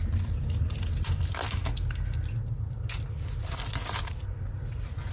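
Costume jewellery clinking and jangling as hands sort through a pile of metal chains, bangles and beads: a run of small metallic clicks and taps, loudest about a second in, over a low steady hum.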